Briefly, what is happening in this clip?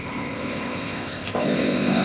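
Domestic goose giving short honks as it walks along behind its owner, with road traffic going past in the background.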